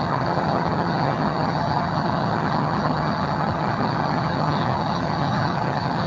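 Steady hiss from a gas hob burner and a saucepan of coconut-milk agar-agar mixture heating just short of the boil. A low hum joins near the end.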